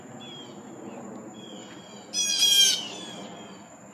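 A bird calling: one loud call about two and a half seconds in, lasting about half a second, part of a call repeated every few seconds.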